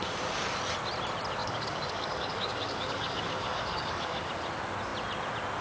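A small songbird singing a rapid run of short, high chirps that lasts about four seconds, over a steady outdoor background hiss.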